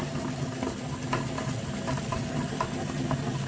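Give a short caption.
Meat grinder motor running with a steady low hum, while hard candy-coated chocolates click and rattle as they are stirred by hand and crushed through the grinder.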